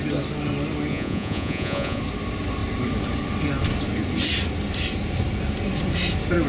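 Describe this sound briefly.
Steady low engine and road rumble from inside a moving tour coach, with a few sharp knocks and rattles from the cabin. Indistinct voices murmur underneath.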